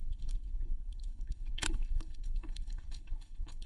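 Water splashing and dripping in irregular short bursts, over a steady low rumble.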